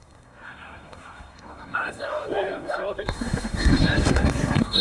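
Voices of players calling out on the pitch, faint at first, then a louder stretch of rumbling noise with knocks. A steady high-pitched tone starts near the end.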